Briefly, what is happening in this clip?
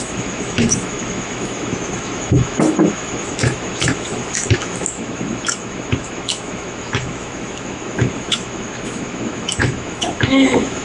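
Close-up chewing and crunching of hard, crispy tutong (scorched rice crust) with kare-kare: irregular short crisp crunches and mouth clicks.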